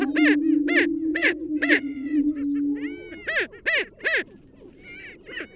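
Greater prairie-chickens displaying on a lek: a low, steady booming hum under sharp cackling calls, about two a second. The booming stops about two and a half seconds in, and after a few more cackles the calls thin out.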